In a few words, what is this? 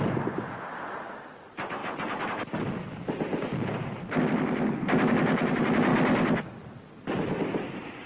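machine gun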